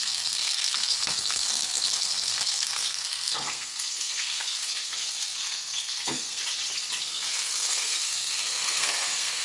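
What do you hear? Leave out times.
Broiler chicken pieces shallow-frying and browning in a little oil in a stainless steel pan, a steady sizzle. A few sharp clicks come as a utensil knocks against the pan while the pieces are turned.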